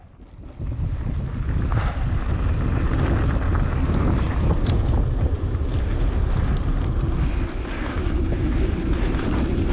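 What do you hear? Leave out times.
Wind rushing over the camera microphone and the rattle of a mountain bike riding down a rough bike-park trail.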